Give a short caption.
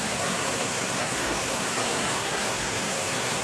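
Water pouring over an ice-coated waterworks overflow weir and churning into the basin below: a steady, loud rushing.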